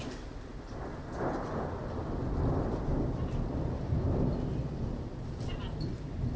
Recorded on a roofterrace. Thunder: Rose ringed parakeets and pigeons are eating but eventually they flee the rain that turns into hail a few minutes later. You can also hear the Carillon of the Grote Kerk.
Binaural recording.
10 June 2011, 18:00